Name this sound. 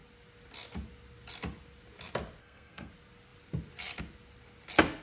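hand tools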